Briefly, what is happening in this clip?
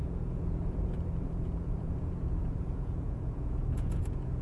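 Steady road noise inside a moving car's cabin: a low rumble and drone from tyres and engine, with a few faint clicks.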